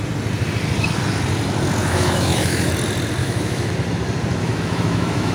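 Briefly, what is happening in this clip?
Street traffic.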